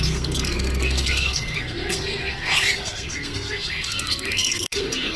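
A cage of lovebirds chirping, many short high chirps overlapping one another, over a low steady hum.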